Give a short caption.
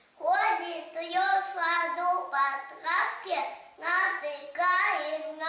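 A little girl reciting a poem aloud in a high voice, phrase by phrase.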